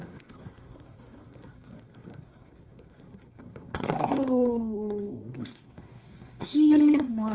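A Beyblade top winding down on the stadium floor, a faint whirring rattle, for the first half. Then a child's voice gives drawn-out wordless exclamations: one falling in pitch about halfway through, and a louder held one near the end.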